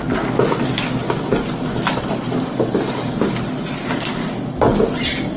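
Wooden spatula stirring a runny slime mixture in a plastic bowl: soft wet scraping with irregular clicks and knocks as it hits the bowl's sides, over a steady low hum.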